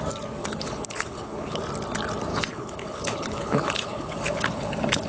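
Eating crispy jar-roasted rat: chewing and pulling the roasted meat apart by hand, heard as many irregular short, crisp clicks and crackles.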